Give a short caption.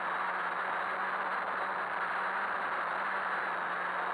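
Quadcopter's electric motors and propellers running steadily in flight, picked up by the onboard camera: an even noisy hum with a constant low tone.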